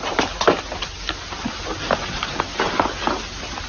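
Footsteps and shuffling of several people on a hard floor, heard as irregular soft knocks at uneven intervals.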